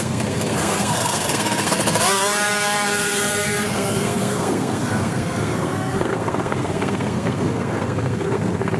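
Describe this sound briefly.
Drag-racing underbone motorcycle engines revving hard and accelerating, their pitch climbing and falling back again and again as they rev and shift.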